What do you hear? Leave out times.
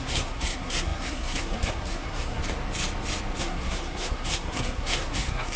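Small paintbrush scratching and dabbing paint onto a sculpted tree model's rough base: a quick, uneven run of short bristle strokes close to the microphone, over a faint steady hum.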